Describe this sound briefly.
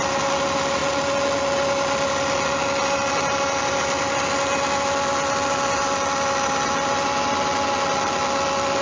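A Ford F550's 6.0L V8 turbo diesel engine running steadily, with a constant whine over the engine sound.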